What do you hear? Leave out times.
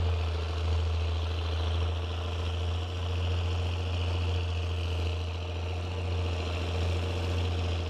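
Ford TW25 tractor's six-cylinder diesel engine running steadily under load, pulling a mounted plough through heavy, wet ground.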